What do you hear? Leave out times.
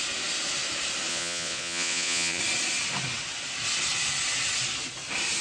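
Narrow-gauge Bagnall steam locomotive pulling away, heard from its footplate. A loud steam hiss comes with regular exhaust chuffs.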